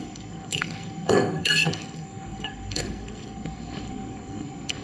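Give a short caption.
Metal eating utensil clinking and scraping against a dish while stirring noodles with sauce: a run of light clinks.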